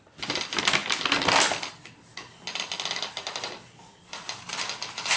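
Ratchet and pawl (ratchet dogs) on the back beam of a Schacht Cricket rigid-heddle loom clicking rapidly as the beam is turned to wind the warp on around paper, in a few runs of fast clicks.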